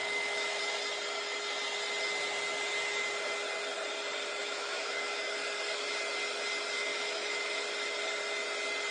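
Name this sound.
heat gun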